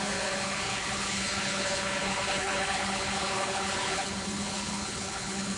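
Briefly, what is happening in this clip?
Quanum Venture quadcopter hovering: its four Multistar brushless motors and propellers give a steady buzzing whine, the pitch wavering a little as it holds and shifts position.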